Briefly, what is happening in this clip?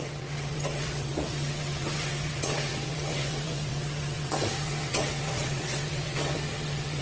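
A spatula stirring and scraping spiced chicken masala in a kadai as it fries, with irregular scrapes and clinks against the pan over a steady sizzle.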